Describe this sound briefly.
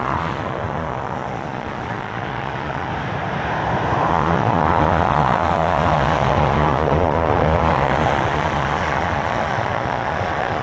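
Airbus A319 with two CFM56 jet engines on final approach, heard from the ground as a steady, broad jet rumble.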